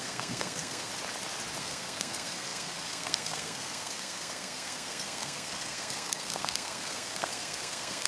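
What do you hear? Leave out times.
Steady heavy rain, with close drops ticking on nearby surfaces.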